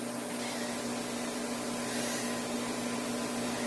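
Steady background hum with a constant hiss and a low steady tone: room tone with no distinct event.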